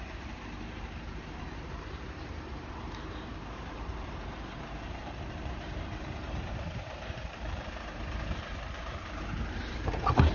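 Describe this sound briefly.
A steady low mechanical hum from the Sprinter ice-cream van.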